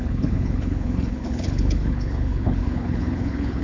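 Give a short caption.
Car driving slowly on a gravel drive: a steady low engine and tyre rumble.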